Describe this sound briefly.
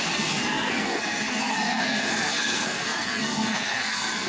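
Claas Jaguar forage harvester chopping maize while a tractor runs alongside catching the crop: a steady, heavy machinery drone from engines, chopper and crop flow.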